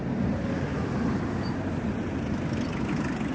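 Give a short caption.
Street traffic at a tram junction: road vehicles and Tatra trams running past, the sound swelling and fading several times as each goes by.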